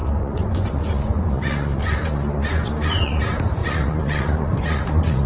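A crow-family bird calling: a run of about seven short calls, a little over two a second, starting a little under one and a half seconds in.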